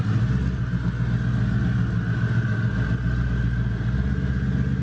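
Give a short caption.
Car engine running, a steady low drone.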